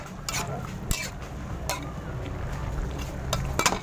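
A utensil stirring braised chicken, potatoes and pineapple in a metal cooking pot, clinking and scraping against the pot in irregular strokes, several in the first second and a quick cluster near the end.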